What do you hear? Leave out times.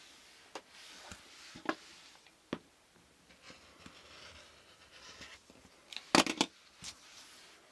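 Rotary cutter blade rolling through layered fabric on a cutting mat, a rasping cut in two stretches, with a few sharp knocks from the cutter and fabric being handled.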